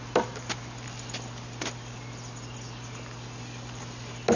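Thrown screwdrivers striking a wooden log-round target: two sharp knocks about four seconds apart, the second the louder, with a few faint knocks between. Faint insect chirping pulses high in the background.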